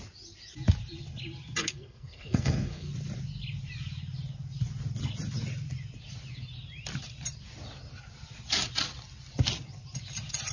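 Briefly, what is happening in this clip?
Scattered clicks and knocks of tomatoes being set into the embers of a wood-fired clay chulha, with birds chirping in the background.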